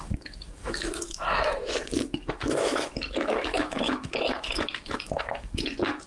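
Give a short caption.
Close-miked eating sounds.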